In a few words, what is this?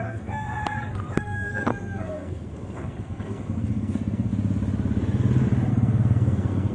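rooster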